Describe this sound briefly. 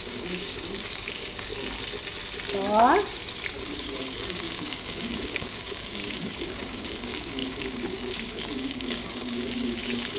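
Fish sticks frying in hot oil in a nonstick pan: a steady sizzle full of small crackles.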